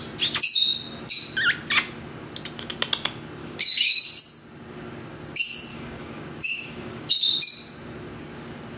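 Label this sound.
lovebird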